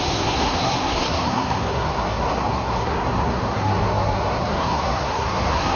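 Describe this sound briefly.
Small toy quadcopter's motors and propellers running steadily in flight, heard as an even airy hiss with a faint whine underneath.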